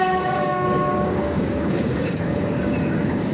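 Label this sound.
freight train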